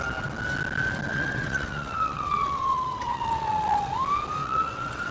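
Ambulance siren in wail mode, heard from inside the cab. It holds high, falls slowly over about two seconds, then sweeps quickly back up about four seconds in, over the low rumble of the moving ambulance.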